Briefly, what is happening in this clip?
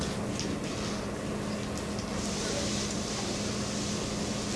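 Steady background room noise with a constant low hum, like ventilation or machinery.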